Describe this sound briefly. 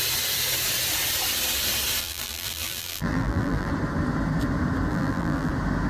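Bathroom tap running steadily into a sink while teeth are brushed.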